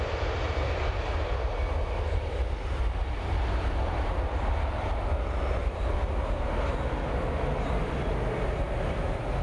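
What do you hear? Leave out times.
Airbus A320-200 airliner's twin jet engines at takeoff thrust.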